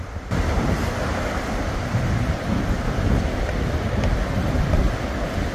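Wind buffeting the microphone over surf washing onto the beach, coming in suddenly about half a second in and then holding steady.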